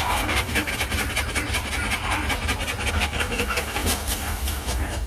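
Rottweiler bitch panting rapidly and evenly while her newborn litter nurses; the breeder says the heat lamp keeps the mother a bit hot.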